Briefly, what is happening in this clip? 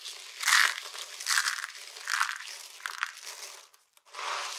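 Dry soap spirals and flakes being crushed and broken apart by hand, crackling and crunching.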